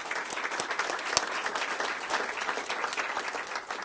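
Applause: many people clapping, dying away near the end.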